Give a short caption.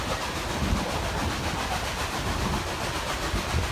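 Narrow-gauge steam train running, heard from an open passenger car: a steady rumble and rattle of wheels on the rails, with irregular low thumps.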